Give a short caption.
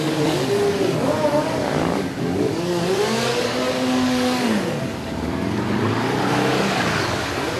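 Many motorcycles riding past slowly in a procession, their engines revving so the pitch rises and falls over and over.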